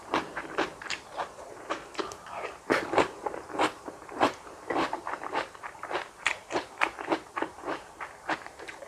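A person chewing crunchy raw vegetables: a steady run of short, sharp crunches, about three a second.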